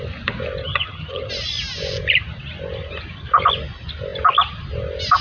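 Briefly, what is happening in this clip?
Wild birds calling.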